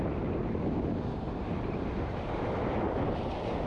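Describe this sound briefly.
Wind buffeting the microphone over surf washing against the rocks, steady throughout.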